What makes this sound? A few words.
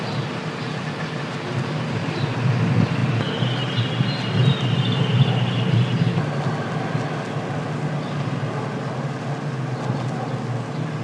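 ambient rumble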